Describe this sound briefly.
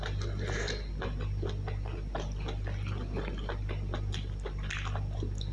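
Close-miked chewing of mutton curry and luchi: a steady run of wet mouth smacks and small clicks as the food is bitten and chewed. A low hum runs underneath.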